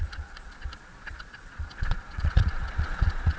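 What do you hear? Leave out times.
Mountain bike descending a rough downhill dirt track, heard through a bike-mounted camera: steady rushing with constant rattling and knocking from the bike over the bumps.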